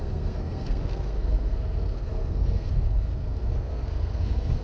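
Steady low rumble of a car heard from inside the cabin, its engine and tyres running as it drives slowly over a wet road.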